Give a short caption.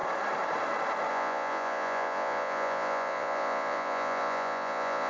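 Metal lathe running with a steady mechanical noise, motor and gearing humming evenly with faint steady tones.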